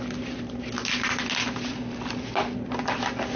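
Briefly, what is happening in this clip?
Hands rubbing and smoothing the plastic cover film of a diamond painting canvas, the sheet rustling and crinkling in several short bursts as a corner is lifted and pressed back down.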